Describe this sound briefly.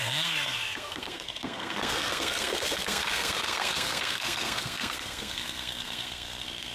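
Stihl MS271 Farm Boss gas chainsaw cutting into a tree trunk at high revs.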